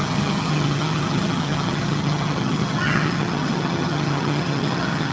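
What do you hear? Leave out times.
Steady low background rumble.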